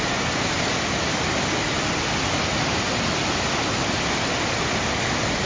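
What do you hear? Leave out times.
Waterfall in high flow, muddy water tumbling over rock ledges and churning into the pool below, a steady, loud rushing with no let-up.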